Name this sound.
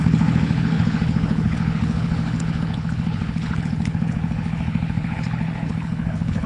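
engine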